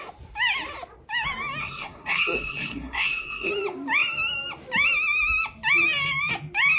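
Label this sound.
puppy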